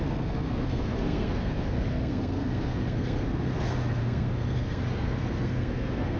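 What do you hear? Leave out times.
Off-road side-by-side engine running under way on the trail, with wind buffeting the microphone.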